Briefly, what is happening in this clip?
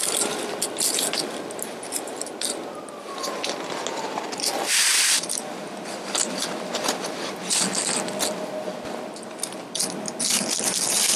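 Dry kindling being handled and laid into a fire pit: repeated crackling, snapping and crunching of twigs, dead leaves and split sticks, in short bursts.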